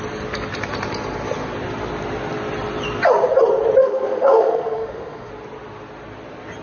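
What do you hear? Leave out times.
Medium-sized dog barking in three bursts of a few barks each.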